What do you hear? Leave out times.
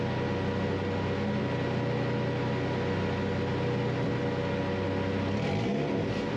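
Off-road race car's engine running on a chassis dyno. Its exhaust goes through a silencer that is wider along its whole length.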